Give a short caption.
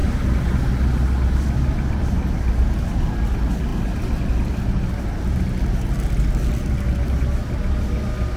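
City road traffic: a steady low rumble of cars and vans.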